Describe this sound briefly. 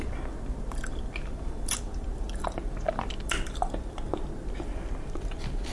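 Close-miked chewing of fettuccine noodles, with irregular wet mouth clicks and lip smacks.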